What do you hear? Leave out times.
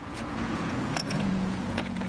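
A steady low motor hum that swells slightly mid-way, with a few light clicks of chrysocolla slabs being picked up and set down by hand.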